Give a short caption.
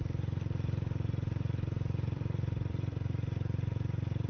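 Motorcycle engine running steadily under way.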